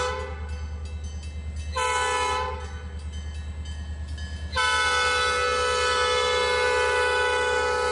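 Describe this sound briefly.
Railroad crossing bells ringing in rapid, even strokes over the steady low rumble of an approaching freight train.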